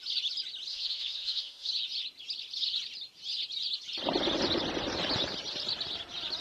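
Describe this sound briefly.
Birds chirping and tweeting.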